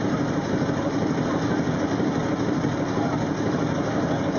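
Large old multi-cylinder marine diesel engine running steadily, an even, unchanging mechanical sound.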